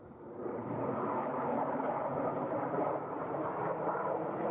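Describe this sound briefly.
Belgian Air Force F-16 Fighting Falcon on approach with its gear down.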